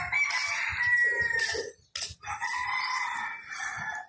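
Rooster crowing twice, two long crows one right after the other.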